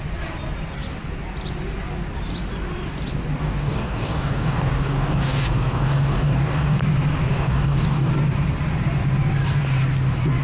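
Garden ambience: small birds chirping in short high notes over a steady low hum, with a single sharp click about six and a half seconds in.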